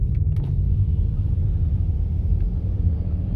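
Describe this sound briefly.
BMW S65 4.0-litre V8 with an Eisenmann cat-back exhaust, heard from inside the cabin, pulling in first gear with its pitch slowly rising.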